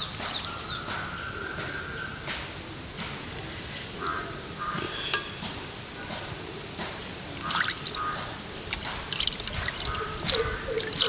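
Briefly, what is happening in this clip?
Water sloshing and dripping in a steel bowl as hands rinse raw dressed quail and pick off feathers.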